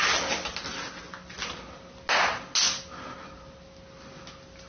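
Two sharp bangs about half a second apart, each with a short ringing tail. They follow a fading scuffle and are followed by a faint steady tone.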